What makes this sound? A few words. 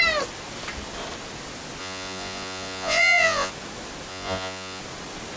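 cat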